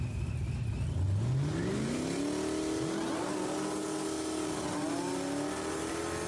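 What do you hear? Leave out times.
Supercharged LS9 V8 in a New Edge Mustang idling.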